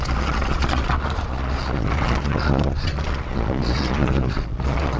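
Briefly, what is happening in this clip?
Wind rushing over the microphone of a mountain bike descending a dirt trail at speed, with the tyres rolling on the dirt and the bike knocking and rattling over bumps.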